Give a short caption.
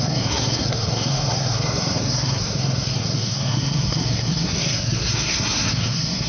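Steady low outdoor background rumble, with a steady high hiss over it and a few faint scattered clicks.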